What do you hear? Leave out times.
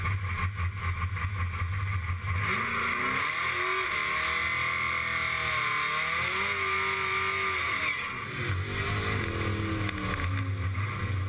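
1966 Dodge Dart's engine heard from behind the exhaust, idling with a steady low rumble.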